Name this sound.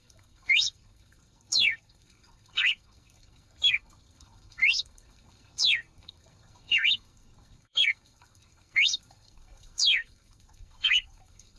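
cardinal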